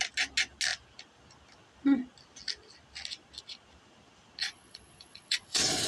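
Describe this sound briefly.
Dry, irregular clicking and rattling of a wooden matchbox and matches being handled.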